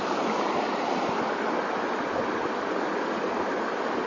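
Shallow river current running over a gravel riffle, a steady rushing of water.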